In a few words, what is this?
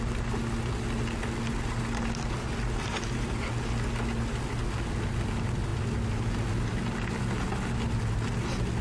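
engine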